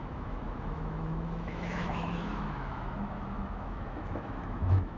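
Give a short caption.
Road traffic running steadily beside the footpath.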